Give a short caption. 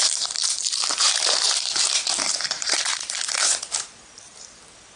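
Foil wrapper of a Pokémon Fossil booster pack crinkling and tearing as it is ripped open by hand. A few light taps come first.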